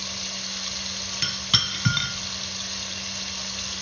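Sliced onions frying in oil in a pot, sizzling steadily. Ginger-garlic paste goes in from a glass dish, with a few sharp knocks and one brief ringing clink about halfway through.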